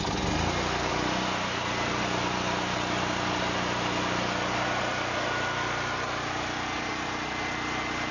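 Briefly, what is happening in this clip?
Predator generator's 420cc single-cylinder gasoline engine starting on its electric starter and running steadily with no load.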